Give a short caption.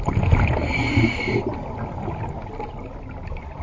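Scuba diver breathing through an open-circuit regulator underwater.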